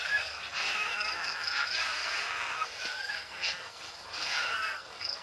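Crowded roost of white egrets and other birds, with many calls overlapping: harsh squawks, rising-and-falling whistled notes, and short runs of rapid high ticking notes now and then.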